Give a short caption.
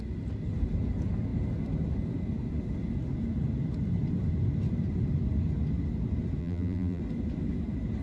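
Boeing 737-700 cabin noise while taxiing: the CFM56-7B engines run at low taxi thrust, a steady low rumble with a faint steady high whine, heard from a seat over the wing.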